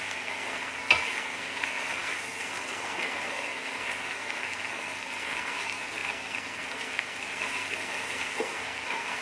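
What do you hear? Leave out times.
Mutton pieces sizzling steadily in hot oil in an aluminium pressure cooker as they are browned, stirred with a slotted spoon. A few sharp knocks of the spoon against the pot.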